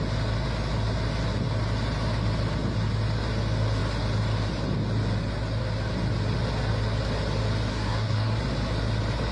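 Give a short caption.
Punni multi-crop combine harvester running as it cuts and threshes wheat: a loud, steady machine drone with a strong, constant low hum. The tractor pulling the grain trolley alongside runs in the same drone.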